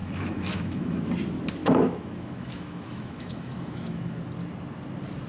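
Light clicks and rattles of small fishing tackle and a pair of crimping pliers being handled on a workbench, with one brief louder knock about one and a half seconds in.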